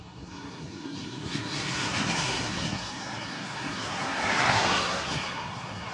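A car passing close by at highway speed: tyre and engine noise swelling over a few seconds, peaking about three-quarters of the way through, then falling away.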